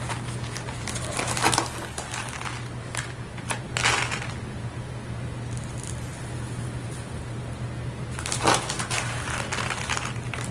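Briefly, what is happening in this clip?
Plastic bag of uncooked rice crinkling as rice is scooped from it with a tablespoon measure and slid into a small fabric pouch: a string of short, scattered crinkles and grain rustles.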